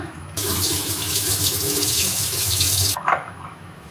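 Kitchen tap running into a stainless steel sink as a medicine dropper is rinsed: the water comes on about half a second in and is shut off a little after three seconds, followed by a short knock.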